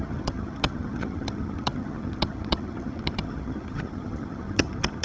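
Stylus tip tapping and clicking on a tablet's glass screen during handwriting: irregular light ticks, a few to several a second, over a faint steady hiss.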